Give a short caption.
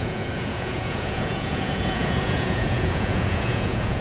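Double-stack intermodal container cars rolling steadily past: a continuous rumble and clatter of steel wheels on the rails, with a thin wheel squeal running through it and a clank now and then.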